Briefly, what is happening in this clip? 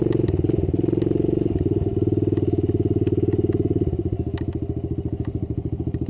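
Kawasaki KLX110 mini dirt bike's small four-stroke single-cylinder engine running under load.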